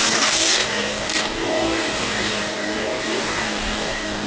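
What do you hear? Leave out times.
Vacuum cleaner running with a steady motor hum while sucking up crunchy debris, which crackles and rattles through it in repeated surges.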